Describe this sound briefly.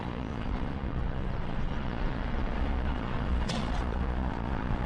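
Renault refuse truck's diesel engine idling with a steady low drone.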